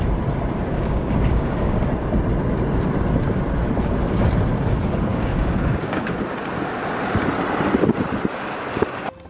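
Steady road and wind noise inside a moving car, which cuts off suddenly near the end.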